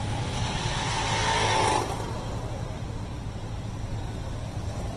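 Road traffic heard from inside a slowly moving car, over a steady low engine hum. A motorcycle accelerates close alongside and rises in pitch over the first two seconds, then its sound drops away abruptly.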